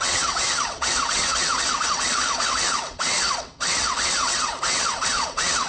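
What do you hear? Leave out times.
Electric mixer whipping cream and sugar in a bowl: the motor runs fast with a wavering whine and many brief dips.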